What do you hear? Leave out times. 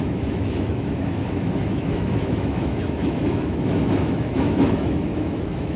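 New York City subway B train heard from inside the car while crossing a steel truss bridge. The train runs steadily with a continuous low rumble of wheels on rail and occasional clicks over rail joints.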